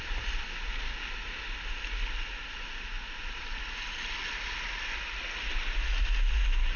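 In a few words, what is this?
river rapids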